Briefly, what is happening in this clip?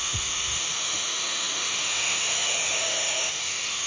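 Angle grinder with a cut-off disc slicing through the metal casing of an electric fuel pump.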